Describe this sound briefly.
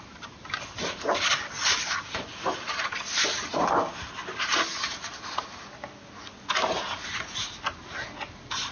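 Paper pages of a large illustrated book being turned and pressed flat by hand: soft rustles and swishes at irregular intervals.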